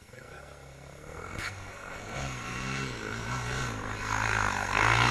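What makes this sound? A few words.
motorcycle engine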